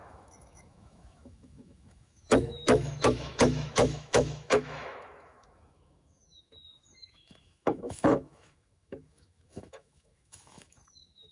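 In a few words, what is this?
drill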